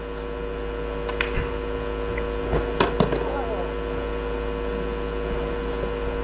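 A pool shot: a sharp click about a second in as the cue strikes the ball and balls collide, then a few more knocks of the balls about a second and a half later, over a steady electrical hum.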